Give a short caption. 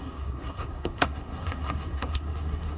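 Light, irregular plastic clicks and knocks as the loosened plastic air-intake box of a Tohatsu MFS15E outboard is wiggled by hand to slide it back.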